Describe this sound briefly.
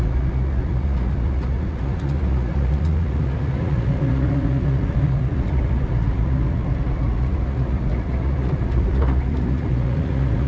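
Doosan DL250 wheel loader's diesel engine running steadily under load while plowing snow, heard from inside the cab.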